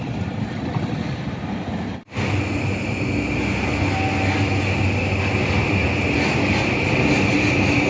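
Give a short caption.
JR Kyushu 821 series electric train running into a station, with a low rumble and wheel clicks over rail joints.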